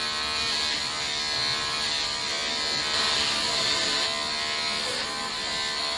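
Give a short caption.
Electric hair clippers running with a steady buzz as they cut short hair.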